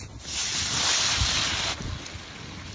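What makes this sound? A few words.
sizzling pan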